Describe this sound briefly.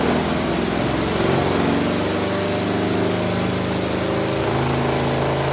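Twin-tub portable washer's spin dryer: a click as the lid shuts.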